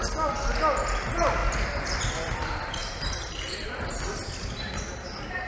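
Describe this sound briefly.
A basketball bouncing on a hardwood court in a large echoing gym, with voices calling out throughout the play.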